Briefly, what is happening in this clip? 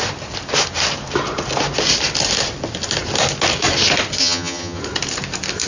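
Scissors snipping along the paper wrapping of a rolled parcel, with small clicks and rustles.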